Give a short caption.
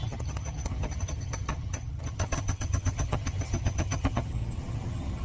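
Quick, light taps of a small hammer on a tap-down tool against the dented front fender of a Kia Sonet, knocking the metal back level in paintless dent repair.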